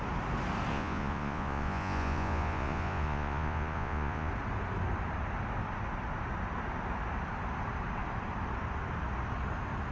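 Steady traffic noise from a busy city road: a continuous hum of car engines and tyres with no single vehicle standing out.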